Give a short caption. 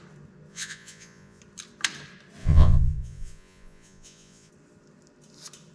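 Light metal clicks and clinks as a mechanical fuel pump and its bolts are handled and fitted against an engine block.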